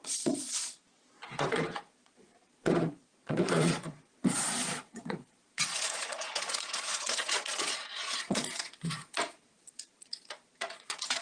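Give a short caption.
Clear plastic packaging tray being handled.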